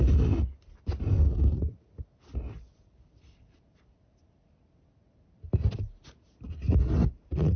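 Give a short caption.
Embroidery thread being pulled through cloth, with the fabric handled close to the microphone: irregular bursts of rubbing and scraping with quiet gaps between them.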